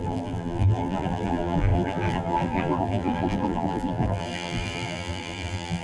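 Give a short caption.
Muffled underwater sound picked up by a camera below the surface.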